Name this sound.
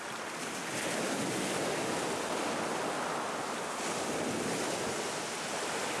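ocean waves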